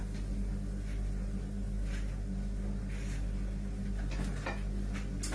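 Steady low kitchen hum with a few faint knocks as a metal lid is lifted off a pan of rice. Just before the end, metal pots and utensils start to clink loudly.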